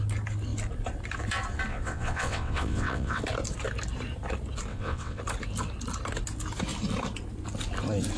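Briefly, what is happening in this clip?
A dog eating from a bowl: irregular quick clicks and crunches of chewing and licking, with now and then a louder click against the bowl, as it finishes the food and cleans out the bowl. A steady low hum runs underneath.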